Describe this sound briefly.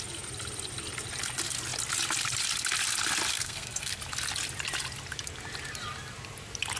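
Water pouring and trickling out of a plastic-bottle fish trap into a plastic bucket as the catch is emptied.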